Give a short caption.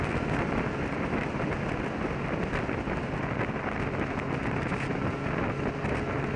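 Motorcycle riding at a steady speed, with loud wind buffeting rumbling on the helmet microphone and the engine's steady hum faintly underneath.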